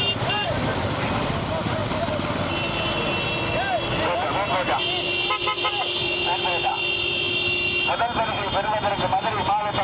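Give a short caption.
Excited shouting voices over the running engines of a pack of motorcycles chasing a bullock cart race. Horns give short toots in the first part.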